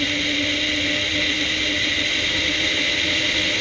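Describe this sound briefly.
Hang glider in flight: wind rushing past the wing-mounted camera.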